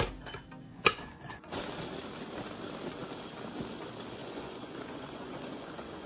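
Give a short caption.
A few sharp knocks on a plastic chopper bowl holding shortbread biscuits.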